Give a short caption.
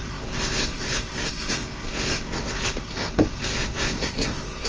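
A pen scratching across paper in quick, irregular strokes as a line of words is written out by hand.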